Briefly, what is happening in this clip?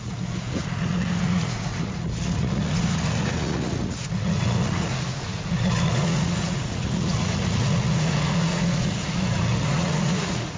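Pickup truck engine revving up and falling back again and again, while its rear tyres spin and slip on packed snow, trying to climb a slick hill.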